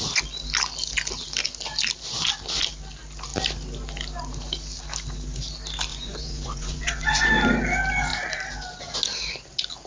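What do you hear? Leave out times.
Close-up sounds of two people chewing fatty pork belly and rice: wet mouth clicks and smacks.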